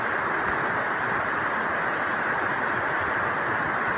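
Steady rushing background noise with an even level and no distinct events.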